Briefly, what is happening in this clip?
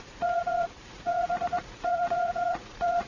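Hand-sent Morse code (CW) from a brass up-and-down straight key: a single steady tone keyed into short dots and longer dashes at about 17 words per minute. It spells out "r r EI7LC ESNET de G0FOZ <BT> solid cpy frm both", a check-in on a Morse net.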